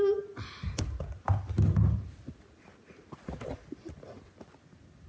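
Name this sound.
phone handling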